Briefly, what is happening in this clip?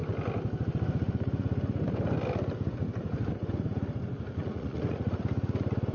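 Motor scooter ridden along a rough dirt track: the engine's steady drone.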